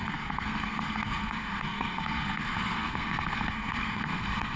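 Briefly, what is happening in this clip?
Riding noise from a moving bicycle: wind rushing over the microphone with frequent small rattles and clicks from the bike and its mount over the road surface.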